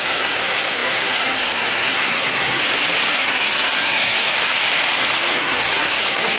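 00 gauge model trains running on the track: a steady rattling rush of wheels on rail joints and small electric motors, a little louder around the middle as trains pass close.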